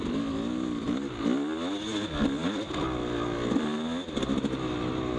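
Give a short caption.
Yamaha YZ250 two-stroke dirt bike engine being ridden on a trail.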